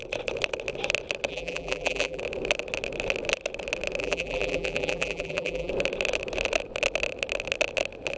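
A scooter riding along a concrete footpath. There is a steady whine and a rumble from the wheels, with a constant scatter of sharp clicks and rattles as it goes over bumps and joints in the path.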